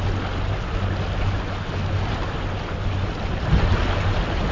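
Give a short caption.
Sailing yacht under way, its inboard engine giving a low steady hum under the rush of wind and water.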